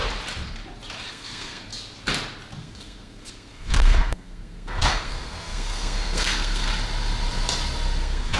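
A series of knocks and thumps, the loudest a heavy slam about three and a half seconds in and another near the end, over a steady low rumble.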